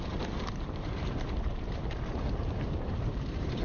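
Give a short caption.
Steady wind buffeting the action camera's microphone, with the rattle and clicks of a Cube Stereo One22 full-suspension mountain bike riding a rough forest trail.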